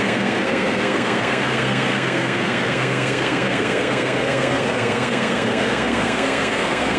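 Steady room tone: a constant hiss with a low, even hum from ventilation running in the room.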